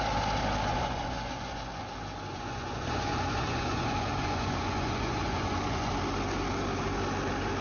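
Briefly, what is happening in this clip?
Tractor-driven wheat thresher running steadily under load: a constant engine drone from the tractor and the thresher.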